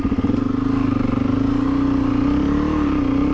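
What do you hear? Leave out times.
Suzuki DR-Z400E single-cylinder four-stroke motorcycle engine running while riding on sand. Its pitch rises and falls a few times with the throttle.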